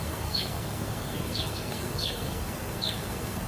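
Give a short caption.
A bird chirping over and over.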